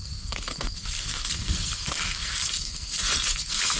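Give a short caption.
Dry leaf litter and forest undergrowth rustling and crackling, with scattered sharp snaps, as someone moves through the brush.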